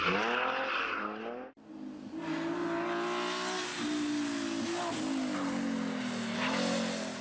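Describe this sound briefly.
BMW 320i E30's straight-six engine revving hard and dropping back repeatedly as the car is drifted through hairpins, with tyres skidding and squealing on the tarmac.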